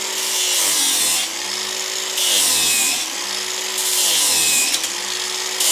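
Angle grinder running in a sharpening jig, grinding the cutting edge of a steel lawn mower blade in repeated passes. A steady motor hum is joined about every two seconds by a harsh grinding hiss lasting about a second as the disc is pushed across the edge, four passes in all.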